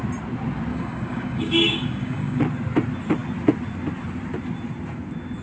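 Steady road-traffic noise, with a brief vehicle horn toot about one and a half seconds in, followed by five or six sharp clicks over the next second and a half.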